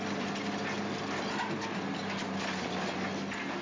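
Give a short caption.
Metso (M&J) 4000-8 mobile pre-shredder running under load, its engine humming steadily and dipping slightly in pitch now and then, while wooden railway sleepers crack and splinter in the shredder.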